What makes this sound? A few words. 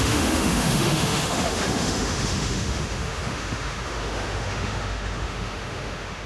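steam train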